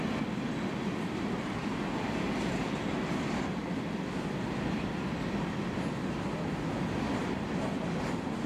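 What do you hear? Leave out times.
Empty coal cars of a long freight train rolling past in a steady loud rumble of steel wheels on rail, with light clicking as the wheels cross rail joints.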